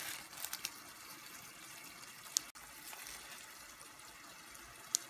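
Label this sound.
boiling water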